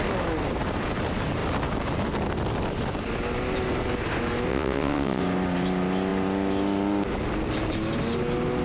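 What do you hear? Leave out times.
Can-Am Maverick X3's turbocharged three-cylinder engine revving hard through an aftermarket Yoshimura exhaust while driving off-road.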